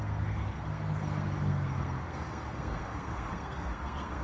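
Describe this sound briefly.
Wind buffeting the microphone in uneven low rumbles over a steady rushing hiss.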